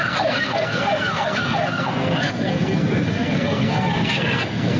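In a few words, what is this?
siren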